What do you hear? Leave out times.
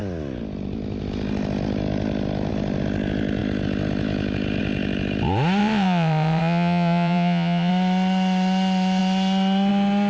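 Stihl two-stroke chainsaw cutting a thick Southern magnolia trunk.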